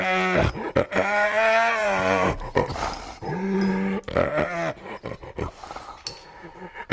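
Spotted hyena growling: a run of drawn-out, pitched growls, each lasting about half a second to a second and a half. After the third there is a quieter pause of about two seconds, and another growl starts near the end.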